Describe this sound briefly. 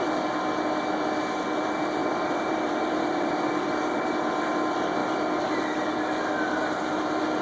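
Reifenhäuser raffia tape extrusion line running, drawing and winding blue plastic tape.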